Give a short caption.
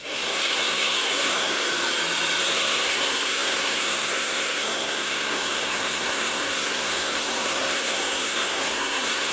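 Black Eagle professional hair dryer.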